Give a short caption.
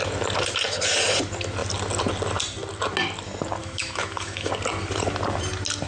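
A person chewing a mouthful of spicy instant fried noodles close to the microphone, with wet mouth sounds and a few sharp clicks. A low steady hum runs underneath.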